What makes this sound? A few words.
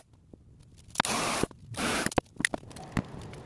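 spray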